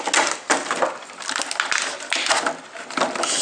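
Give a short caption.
Thin clear plastic blister packaging crackling and crinkling as it is pressed and flexed by hand to pop toy figures out.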